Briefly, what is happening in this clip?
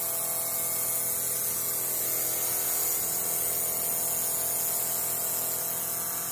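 CNC wood-turning lathe running, with its variable-frequency-driven spindle motor and twin rough and finish cutters shaving a spinning wooden spindle. It makes a steady hum with several constant whining tones under a strong hiss of cutting.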